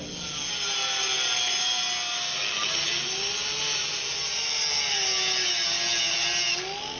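Electric angle grinder grinding off the steel double-kickstand mounts on a motorcycle frame: a loud hissing grind over the motor's whine, which wavers in pitch. It eases off about seven seconds in.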